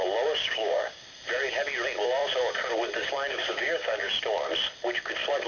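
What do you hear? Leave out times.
A voice reading a broadcast over a weather radio's small speaker. It sounds thin, with a light hiss, and runs on with short pauses.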